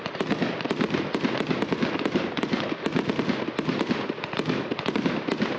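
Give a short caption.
Consumer multi-shot firework cake firing, its strobe effects popping and crackling densely and rapidly.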